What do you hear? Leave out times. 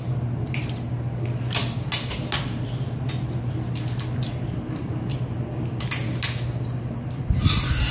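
Irregular sharp metal clicks and knocks.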